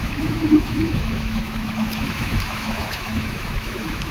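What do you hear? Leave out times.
Distant Sea-Doo jet ski engine droning steadily across the water, heard over wind and water noise.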